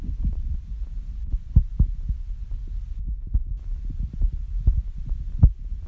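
Irregular low thumps, a few a second, over a steady low rumble: a rubber car tire bumping and scraping on a tile floor as a dog plays inside it.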